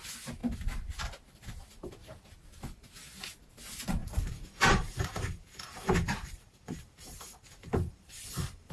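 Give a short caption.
A cloth rubbing over a ceramic toilet and its plastic seat, broken by about five sharp plastic knocks as the toilet seat and lid are lowered and lifted.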